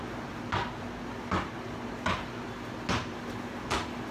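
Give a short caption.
Basketball dribbled on a concrete patio.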